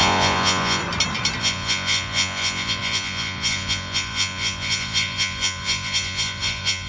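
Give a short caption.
Railroad crossing bell ringing in a rapid, even rhythm while the gates lower.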